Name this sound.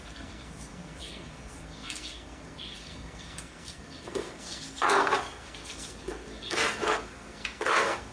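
scraping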